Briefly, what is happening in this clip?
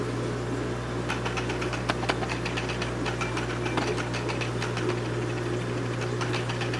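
Steady low hum of aquarium equipment running.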